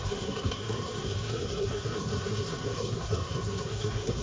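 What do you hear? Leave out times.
Water circulating in a 220-gallon reef aquarium: a steady rush and trickle of moving water at the open top, with a steady low hum.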